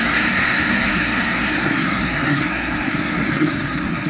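A plastic three-lobed fidget spinner spinning on a wooden tabletop, giving a steady whirring hum.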